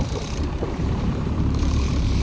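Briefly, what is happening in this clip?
Boat under way at trolling speed: the Evinrude E-TEC 90 hp outboard running steadily as a low drone, with wind buffeting the microphone and water rushing past the hull.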